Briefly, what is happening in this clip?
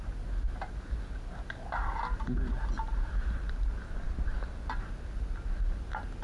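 Small fire of dry twigs and branches crackling, with scattered sharp snaps.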